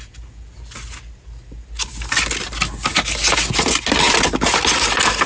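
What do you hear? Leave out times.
Packaging being handled and torn open.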